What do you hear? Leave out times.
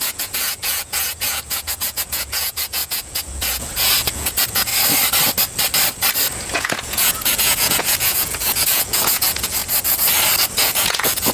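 Aerosol spray paint can hissing in many short, rapid on-off bursts as gloss red paint is sprayed onto the spokes of a wire wheel.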